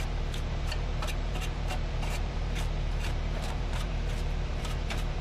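Steady hum of a running outdoor air-conditioning condenser unit, with a sharp, regular ticking about three times a second over it.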